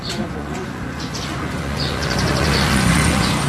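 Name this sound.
engine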